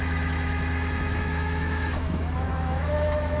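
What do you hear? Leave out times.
Duramax diesel wrecker engine running steadily while its winch drags a car out of a ditch.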